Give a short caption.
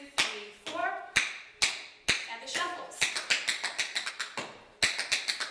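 Tap shoes on a wooden floor: a tap dancer's quick runs of taps, steps and heel drops.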